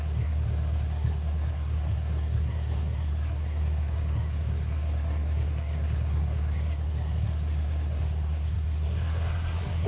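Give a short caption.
Light single-engine propeller plane's piston engine running steadily at low taxi power, heard from inside the cabin.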